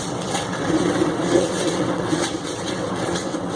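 Scouring pad scrubbing the outside of a copper jug, a steady rasping rub, working citric acid and salt over the metal to clean off black tarnish.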